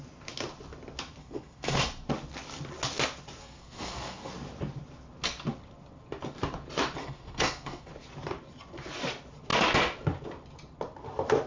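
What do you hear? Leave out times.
Handling of a sealed hockey-card tin and its inner cardboard box. Plastic wrap crinkles and is cut with a knife, and the metal tin, its lid and the box knock and click irregularly as they are opened and set down on the counter.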